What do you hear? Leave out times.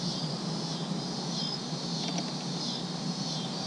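Insects chirping steadily in a high, repeating pulse, over a low steady hum.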